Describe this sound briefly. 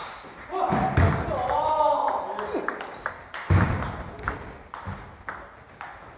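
Table tennis rallies: a plastic ball struck by rubber-faced paddles and bouncing on the table, a quick run of sharp clicks.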